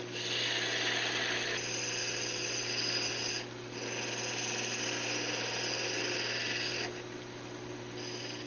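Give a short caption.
Gouge cutting a spinning cocobolo blank on a wood lathe.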